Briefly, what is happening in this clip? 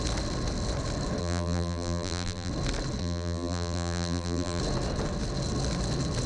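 Steady rumbling wind noise on the microphone with road noise while riding in a moving cycling race, with a faint high steady tone over it.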